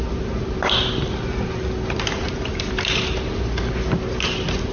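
Plastic wiring-harness connectors clicking and tapping as they are unclipped and worked loose on a BMW M54 engine: a sharp click about a second in, two more near three and four and a half seconds, with lighter ticks between.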